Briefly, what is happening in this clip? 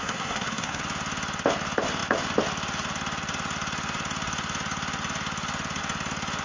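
Small gasoline engine of a Woodland Mills HM122 portable bandsaw mill running steadily.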